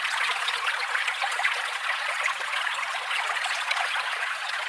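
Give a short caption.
Steady trickling, bubbling water, an even fizzy crackle with no deep sound in it.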